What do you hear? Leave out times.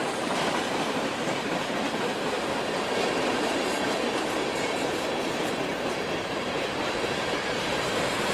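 Freight train cars (empty bulkhead flatcars and boxcars) rolling past close by: a steady, loud noise of steel wheels running on the rails.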